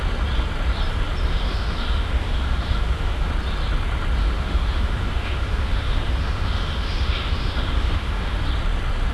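Distant jet airliner passing high overhead: a low, steady rumble, with small birds chirping now and then.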